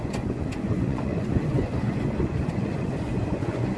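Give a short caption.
Doon Express passenger train heard from inside a coach, rolling slowly into the station with a low rumble and irregular clacks and knocks from the wheels over rail joints and points.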